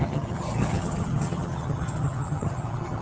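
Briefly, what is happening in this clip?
Horse cantering on a sand arena surface.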